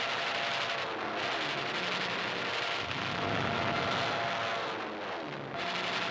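Steady drone of a fighter plane's engine, with its pitch sweeping down and back up between about two and a half and five and a half seconds in.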